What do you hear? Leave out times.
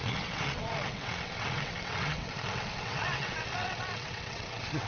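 Vehicle engines at a roadside.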